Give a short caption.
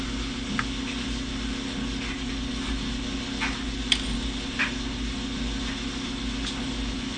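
Steady low machine hum made of several even tones, with a few faint small clicks scattered through it.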